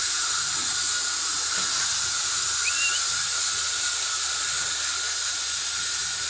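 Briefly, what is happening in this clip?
Loud steady high-pitched hiss over a low hum.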